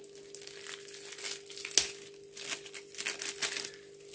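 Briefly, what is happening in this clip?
Clear plastic wrapping around a rolled diamond-painting canvas kit crinkling softly and irregularly as it is handled and pulled open.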